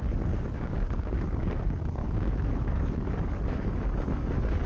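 Wind buffeting the camera microphone: a loud, steady low rumble, with surf faintly underneath.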